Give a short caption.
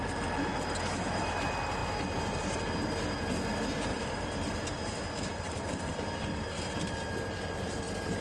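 Diesel locomotive passing at close range: a steady low engine drone with a high, steady squeal of wheels on the rails.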